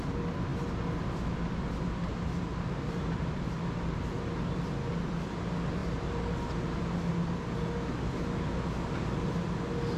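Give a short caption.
Steady road and traffic noise heard from a bicycle on the move, with a low hum and a faint steady whine.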